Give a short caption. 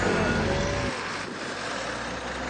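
Heavy machinery at a dump running loud: a bulldozer's engine drones and revs up and down a couple of times, with short beeps of a reversing alarm.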